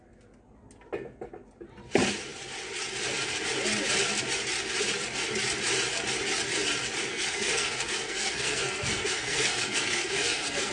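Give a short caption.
Coffee beans tumbling inside a hand-cranked stainless-steel drum roaster turning over a gas burner: a loud, dense, steady rattle late in the roast, when the beans are smoking.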